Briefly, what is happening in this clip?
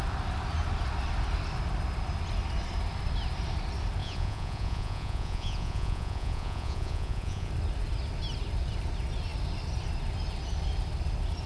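Steady low rumble.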